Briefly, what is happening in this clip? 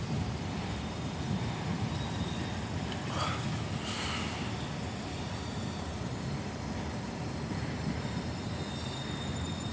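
A freight train of autorack cars rolling past at speed, a steady low rumble of wheels on rails.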